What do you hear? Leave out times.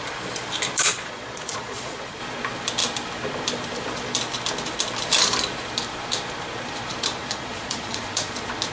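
Scattered light clicks and ticks of copper wires and a single-pole switch being handled and bent into place.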